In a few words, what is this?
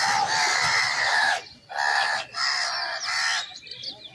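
crow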